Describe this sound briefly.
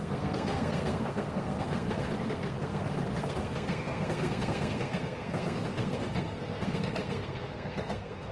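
A train passing close by.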